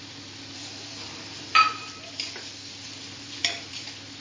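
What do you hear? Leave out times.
Metal spatula stirring rice in an aluminium pressure cooker, scraping the pot.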